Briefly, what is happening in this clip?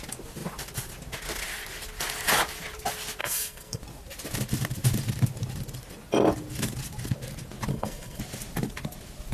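Water poured out of a wooden vessel, splashing into a steel sink in stretches of rushing noise. Scattered light clicks and knocks of cooking work run between them.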